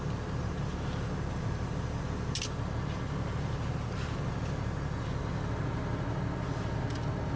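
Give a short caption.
Heavy truck's diesel engine idling steadily, a low even drone, with a few sharp metallic clicks now and then from the ratchet strap and underlift hardware being handled.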